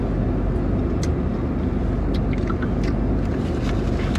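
People chewing chicken, with scattered wet mouth clicks and smacks, over a steady low hum inside a car.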